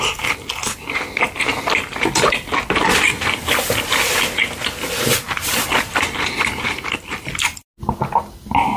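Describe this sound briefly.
Close-miked biting and chewing of pan-fried potato and zucchini pancakes, moist and crackly with crisp edges.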